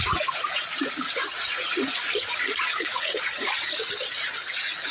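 Shallow river water trickling and splashing faintly, with small irregular splashes as stones are set in the water around a submerged crab trap. There is a dull low thump just after the start and another near the end.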